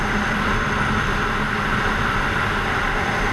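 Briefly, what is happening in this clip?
Kawasaki Z1000SX's inline-four engine running at a steady cruise.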